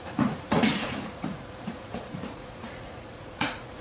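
A few light clicks and taps from a kitten moving about on a wooden cabinet top: two close together about a second in and one more near the end, over quiet room tone with a faint steady hum.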